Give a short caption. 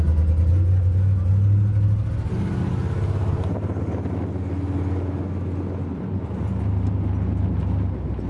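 1957 Chevrolet 3100 pickup's 383 stroker V8, running through headers and Flowmaster dual exhausts, pulling the truck down the road. The engine note rises and drops several times as it accelerates and eases off.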